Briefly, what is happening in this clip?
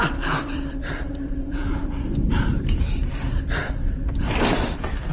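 A man panting and gasping hard in distress, in ragged irregular breaths, over a low steady hum.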